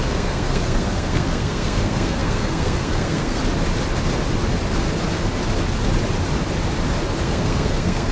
Reading, UK - mill race ...
mill race ... the old mill ... dpa 4060s clipped to bag to zoom h5 ... on the walkway above the sluices ...
England, United Kingdom, 5 November